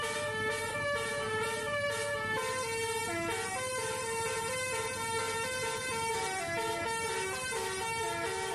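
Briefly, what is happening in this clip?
Bus telolet horn playing a continuous tune: a set of air horns sounding short notes that step up and down in pitch, over a low rumble.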